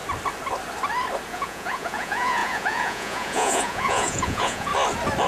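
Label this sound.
meerkat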